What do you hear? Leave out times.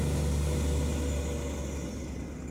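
Truck engine heard from inside the cab.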